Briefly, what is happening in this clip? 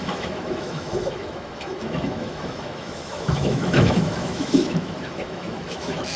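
Wind and choppy water slapping against a small fishing boat, with knocks.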